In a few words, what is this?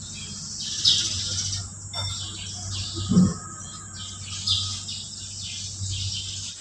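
insects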